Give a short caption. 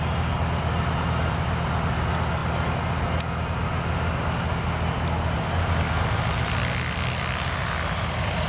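Single-engine light aircraft's piston engine running steadily.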